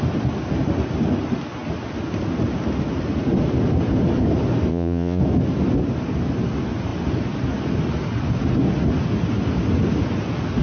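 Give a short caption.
Long rolling thunder rumble over steady rain.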